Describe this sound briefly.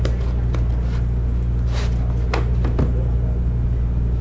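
Trading-card boxes and packs being handled and opened: scattered soft clicks and two short rustles of card and wrapper, over a steady low electrical hum.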